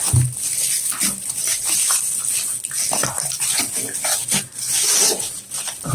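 Plastic bubble wrap crinkling and crackling in irregular snaps as hands pull it open and peel it off a hard sunglasses case.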